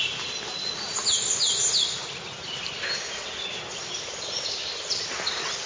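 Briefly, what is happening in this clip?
Small birds singing in woodland.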